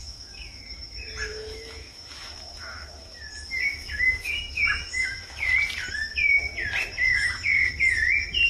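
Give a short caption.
A sabiá thrush singing two bouts of quick, warbling whistled phrases.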